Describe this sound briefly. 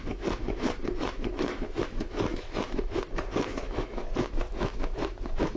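Close-miked biting and chewing of frozen ice chunks mixed with passion fruit: a dense, rapid run of crackling crunches.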